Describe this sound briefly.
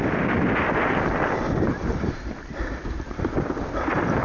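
Bicycle riding along a rough tarmac path: tyre noise and an uneven rushing, with a rapid, irregular rattle of the bike over the bumps.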